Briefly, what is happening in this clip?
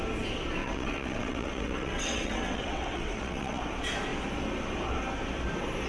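Diesel locomotive idling at the head of a container train, with a continuous low rumble.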